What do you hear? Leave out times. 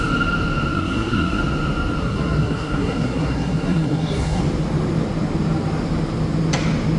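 R179 subway train pulling into an underground station and slowing to a stop: a steady rumble with high whining tones that slide down in pitch as it slows.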